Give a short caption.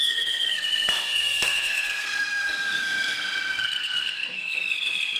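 Handheld spark-spraying fireworks (carretilles) carried on devils' poles, hissing and whistling loudly, several at once, each whistle slowly falling in pitch.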